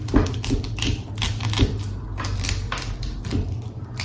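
Knife cutting salmon flesh away from the backbone: a run of light, irregular clicks as the blade ticks over the fish's bones.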